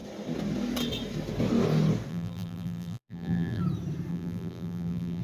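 A motor vehicle engine running steadily with a low hum, swelling to its loudest about two seconds in. The sound cuts out for a moment just past three seconds, then the hum carries on with a few faint bird chirps over it.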